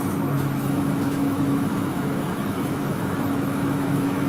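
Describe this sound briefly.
Steady low hum with a faint hiss: the room tone of a studio.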